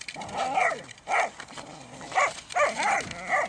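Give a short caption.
Whippets barking in bursts of short, quick play barks while they tussle.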